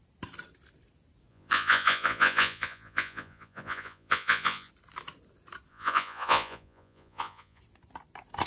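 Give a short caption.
A small tool scraping and crumbling pressed powder makeup out of a plastic makeup palette.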